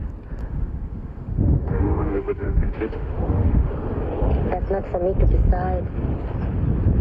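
Wind rushing over the microphone of a ride camera as a low, steady rumble, with a person's voice coming in from about one and a half seconds in.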